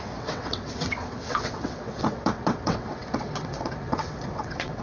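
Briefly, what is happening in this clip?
A utensil stirring melted butter and seasoning in a glass measuring cup, ticking and clinking against the glass at irregular moments.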